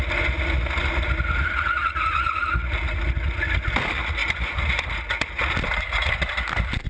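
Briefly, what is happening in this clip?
Heavy wind rumble and road noise from a camera mounted on a small open yellow kart moving fast along a paved road.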